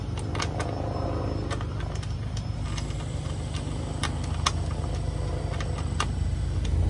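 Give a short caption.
Small metal clicks and taps as a bolt, washer and crimped ring terminal are handled and fitted into the sheet-steel body of a van, over a steady low rumble.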